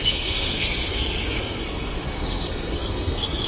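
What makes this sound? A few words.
ambient noise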